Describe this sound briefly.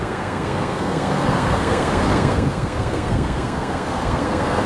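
Wind buffeting the microphone in irregular gusts over a steady rushing noise.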